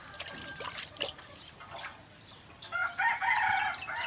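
Water splashing and sloshing in a metal basin as a whole fish is rubbed and rinsed by hand. About three seconds in, a rooster crows once for about a second and a half, louder than the washing.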